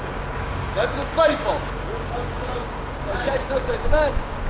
Rivierenbuurt-Zuid, The Hague, The Netherlands - under-the-bridge
Press cars, truck to carry away and leaves ...
20 November, ~11:00